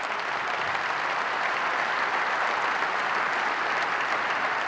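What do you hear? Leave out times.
A large audience in a theatre applauding.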